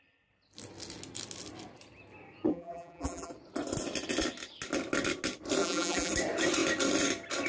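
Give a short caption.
Pebbles clattering into a glass fish bowl.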